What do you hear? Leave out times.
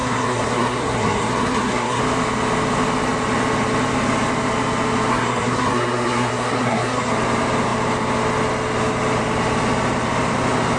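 Claas Lexion combine harvester running steadily, heard from inside its metal grain tank: a constant engine hum with a steady whine over it.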